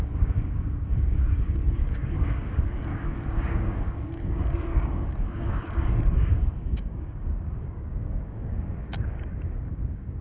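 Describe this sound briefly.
Airbus A220-300 airliner's Pratt & Whitney PW1500G geared turbofan engines running as it rolls along the runway.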